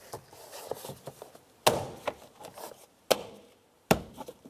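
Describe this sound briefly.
A gloved hand tapping around the edge of a 2012 Subaru Impreza's plastic front door trim panel, seating the panel onto the door. About eight sharp taps at uneven intervals.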